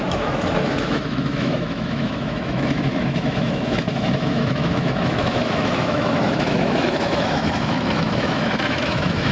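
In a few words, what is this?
horn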